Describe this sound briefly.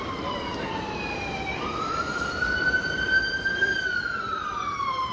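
Emergency vehicle siren heard from aboard a bus.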